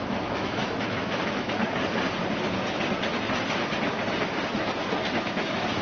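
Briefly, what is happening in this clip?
Suburban train running on the tracks: a steady noise of wheels on rail.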